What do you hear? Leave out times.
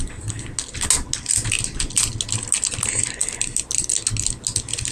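Hard plastic parts of a Generations War for Cybertron Optimus Prime figure clicking and snapping as it is transformed by hand. The clicks are many and irregular.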